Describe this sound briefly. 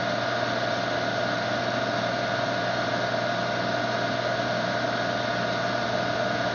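Hydraulic drive of a 1943 metal planer running steadily just after start-up.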